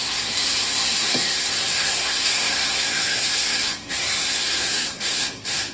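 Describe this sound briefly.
Cordless screw gun driving screws up through a front splitter into a car's bumper. The motor whines steadily.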